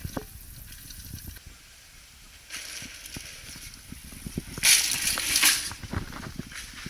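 Mountain bike riding on a dirt trail: tyre noise on loose ground and scattered knocks from the bike, with two bursts of gravelly hiss near the middle. Wind rumbles on the microphone throughout.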